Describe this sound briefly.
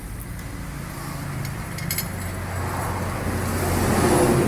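Motor vehicle engine running nearby with a steady low hum.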